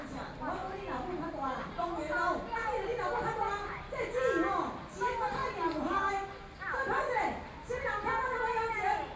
in the Temple Square, Taiwanese Opera, Binaural recordings, Sony PCM D50 + Soundman OKM II
New Taipei City, Taiwan